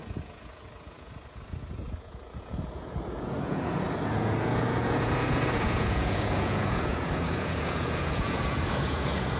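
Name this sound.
SUV engine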